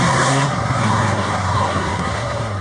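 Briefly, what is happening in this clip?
Engine of a lifted 1970s Ford pickup pulling through deep mud, its pitch dipping and climbing as the throttle is worked.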